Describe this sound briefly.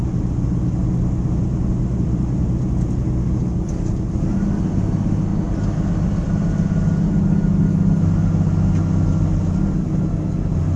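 Truck engine and road noise heard inside the cab while driving.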